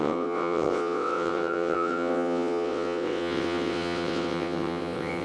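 BMW M3 (F80) with its twin-turbo straight-six revving hard under wheelspin. The revs climb and drop twice, then hold steady while the rear tyres spin and squeal in a smoky burnout.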